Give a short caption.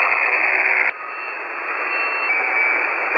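Shortwave radio reception at about 6911 kHz.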